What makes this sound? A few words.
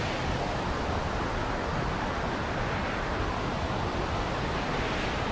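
wind and sea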